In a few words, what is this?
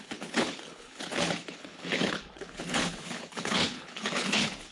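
footsteps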